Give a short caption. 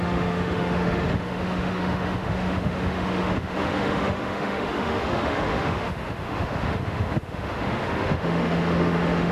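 Road and wind noise from inside a moving vehicle driving on fresh asphalt, with a steady low hum that shifts to a different pitch a few times.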